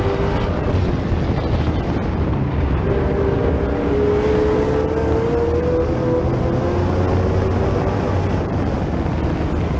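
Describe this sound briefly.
Sportsman stock car's engine at racing speed, heard from a camera mounted on the car.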